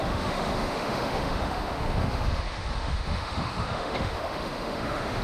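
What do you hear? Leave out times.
Heavy rain pouring onto a fabric canopy and wet pavement, a steady rushing hiss, with uneven low buffeting of wind on the microphone.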